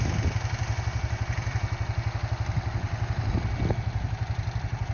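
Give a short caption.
Quad ATV engine running as the machine churns through a flooded, muddy patch, under a heavy, fluttering wind rumble on the microphone.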